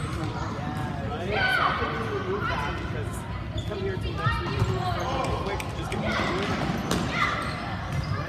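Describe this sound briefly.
A soccer ball being kicked and bouncing on a gym floor in a youth indoor game, the sharp knocks echoing in a large hall, with players and spectators shouting.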